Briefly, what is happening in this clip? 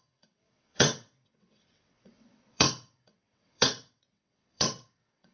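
Hammer blows on a steel drift rod driving a bearing out of a Bajaj CT 100 aluminium crankcase half.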